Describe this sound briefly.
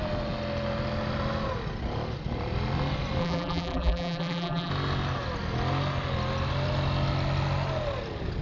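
Quad bike engine running and revving as it is ridden over sand, its pitch rising and falling with the throttle.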